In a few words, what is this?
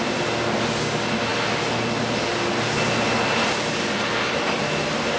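die cutter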